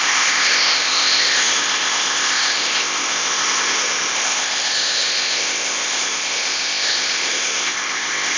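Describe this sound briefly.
Belt grinder running, with a block of hardwood pressed against its sanding belt.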